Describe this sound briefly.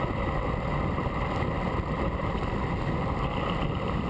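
Steady wind rush buffeting the camera microphone as a road bike descends fast, mixed with tyre noise on asphalt.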